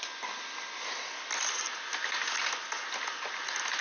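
Light, irregular clicks and rustling beginning about one and a half seconds in, from working a computer's mouse and keyboard while moving files.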